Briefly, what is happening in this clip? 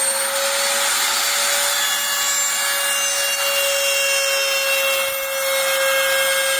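Makita 3709 trim router running at full speed with a steady high whine while its bit cuts a rabbet about 3.5 to 4 mm deep along the edge of a pine board.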